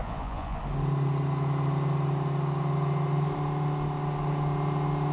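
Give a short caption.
Small motorboat's engine running at speed, with wind and the rush of its wake.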